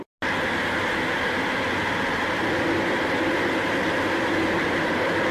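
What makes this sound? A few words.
static noise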